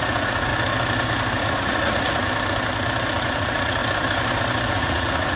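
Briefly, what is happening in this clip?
A heavy truck engine idling steadily.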